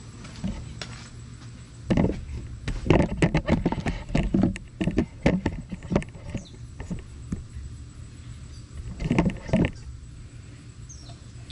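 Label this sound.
footsteps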